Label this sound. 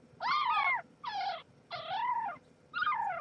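kitten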